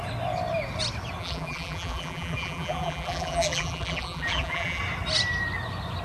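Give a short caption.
Dawn chorus of Hawaiian birds: many high chirps.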